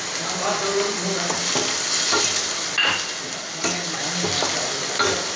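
Onions and ground spices frying in oil in a steel pan, sizzling steadily, while a wooden spatula stirs and scrapes through them. A sharp knock about three seconds in is the loudest sound.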